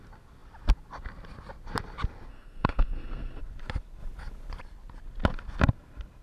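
Mountain bike rolling on a paved lane, heard through a loosely mounted action camera: irregular sharp knocks and rattles, a dozen or so, over a steady low rumble of tyres and wind. The camera has tipped down in its mount, so the knocks are it and the bike rattling over bumps.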